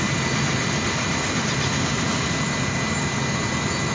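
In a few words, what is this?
engine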